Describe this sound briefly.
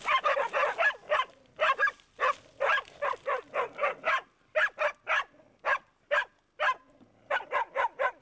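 Pig-hunting dog barking over and over at a wild pig held at bay, in quick runs of sharp barks broken by short pauses.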